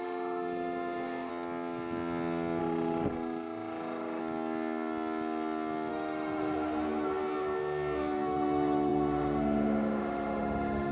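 Federal Signal STL-10 three-phase chopper siren sounding a steady single-tone attack signal, its pitch drifting slightly lower. A single brief knock about three seconds in.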